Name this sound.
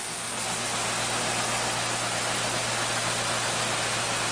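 rice mill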